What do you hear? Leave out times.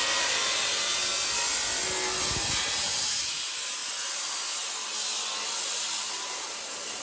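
Belt-driven abrasive cut-off saw humming.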